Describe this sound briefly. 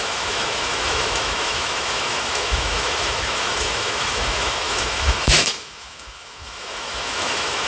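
Steady rain hissing, with a few faint low thumps.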